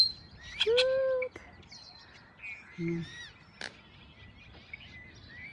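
Small birds chirping and calling over reeds, a red-winged blackbird among them, opening with a loud high whistle that slides down. About half a second in comes a short, lower, steady-pitched tone, and many quick high chirps and trills follow.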